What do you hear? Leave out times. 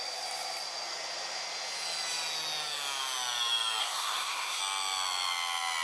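Harbor Freight Mighty Mite 4-inch table saw, its small universal brushed motor whining as the carbide-tipped blade cuts into a 3/8-inch mahogany strip.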